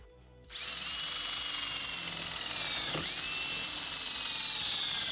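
Cordless drill's motor whining as it bores a hole through the metal frame of a golf cart rear seat kit, starting about a second in. The pitch sags slowly as the bit bites, with a brief dip about three seconds in.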